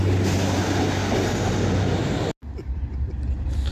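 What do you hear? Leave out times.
Diesel locomotive engine running with a deep, steady note.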